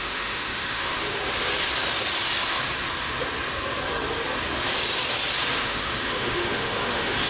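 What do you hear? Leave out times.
NGG16 Garratt steam locomotive No. 87 starting away: a steady hiss of escaping steam, with four loud chuffs of exhaust that come closer together as the engine gets moving.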